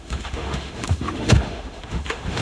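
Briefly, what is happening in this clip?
Kayak paddling: the paddle's strokes in the water, with wind on the microphone. Two sharp knocks stand out.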